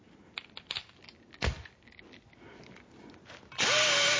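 Light clicks and knocks of the air die grinder being handled, with one sharp click near the middle. Near the end the pneumatic die grinder starts abruptly and runs with a steady whine over air hiss, its finer-fluted carbide bit working an aluminum intake manifold port.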